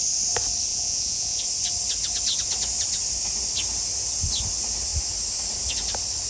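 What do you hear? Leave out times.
A dense, steady high-pitched chorus of summer insects.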